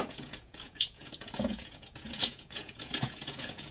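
Small plastic cosmetic items, nail pens and polish bottles, clicking and rattling against each other as they are picked out of a cardboard box and handled. It comes as a string of irregular light knocks, a few of them sharper.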